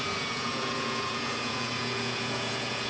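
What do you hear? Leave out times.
Ryobi table saw running steadily, its blade ripping a wooden post lengthwise.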